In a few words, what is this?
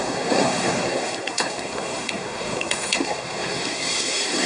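sea waves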